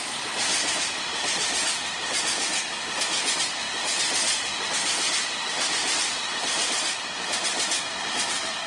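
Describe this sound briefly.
A DD51 diesel-hydraulic locomotive passes close by, its twin diesel engines running loud.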